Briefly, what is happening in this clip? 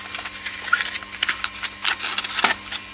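Handling noise from a scooter variator and its packaging box: scattered clicks, light metal clinks and rubbing as the parts are turned over and fitted back into the box.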